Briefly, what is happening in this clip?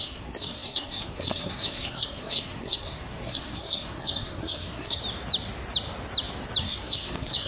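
Baby chicks peeping without a break.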